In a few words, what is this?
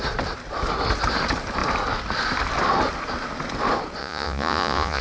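breathing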